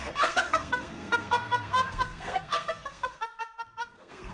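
A young woman laughing hard and high-pitched, in quick repeated bursts that trail off near the end.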